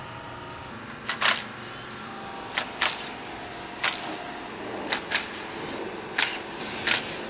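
Cordless power tool on a socket extension fired in about nine short, sharp bursts, some in quick pairs, as it loosens the bolts of a stock Allison 10L1000 transmission pan.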